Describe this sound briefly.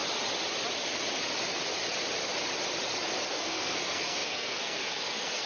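Steady rushing of a tall waterfall plunging onto rocks.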